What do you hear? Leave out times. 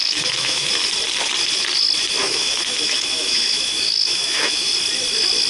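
Crickets and other night insects calling steadily in a high trill.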